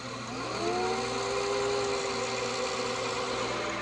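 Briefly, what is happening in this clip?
RCA CC413 VHS camcorder's tape mechanism shifting into rewind: a few mechanical clicks.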